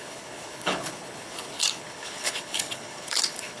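Small wooden craft cutouts being handled and slid across a craft mat: a few light clicks and taps, the sharpest pair about three and a half seconds in.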